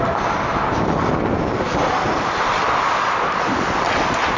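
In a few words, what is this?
ice skates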